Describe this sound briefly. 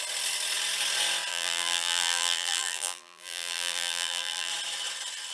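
Small turning tool cutting into a red carob (algarrobo) vase spinning on a wood lathe.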